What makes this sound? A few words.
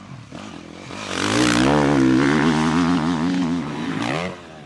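dirt bike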